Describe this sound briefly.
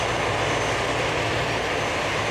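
Steady aircraft noise from an Airbus A340-300 under tow on the taxiway: a constant high whine over a broad rush and a low hum.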